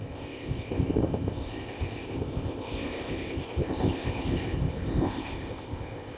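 České dráhy passenger train with InterJet coaches passing close by: a steady rumble of wheels on the rails, loudest just as it begins.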